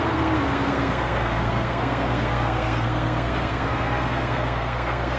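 Massey Ferguson 7715 Dyna VT tractor's six-cylinder diesel working steadily under load as it pulls a Pöttinger Servo 35S Plus reversible plough through the soil. A tone in the running drops in pitch about half a second in.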